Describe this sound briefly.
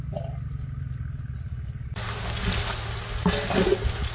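Chopped onions sizzling in hot oil in a large metal degchi, being fried until golden, while a wooden spatula stirs them with scrapes and knocks against the pot.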